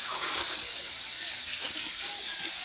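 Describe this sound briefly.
Close-up eating sounds of rice noodles being slurped and chewed: scattered soft wet smacks and small clicks, over a steady high hiss.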